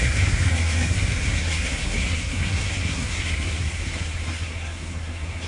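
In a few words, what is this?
passenger train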